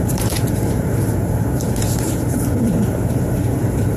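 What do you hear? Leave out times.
Thick-cardstock tarot cards handled by hand as they are flipped through one by one: a few sharp snaps and clicks of card on card, spread out with gaps between them, over a steady low hum.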